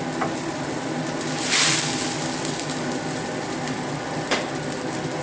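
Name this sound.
wok frying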